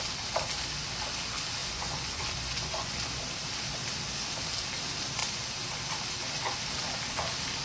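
Pork and enoki mushrooms sizzling steadily in a frying pan, with short ticks now and then as the pieces are turned with wooden chopsticks or fat pops.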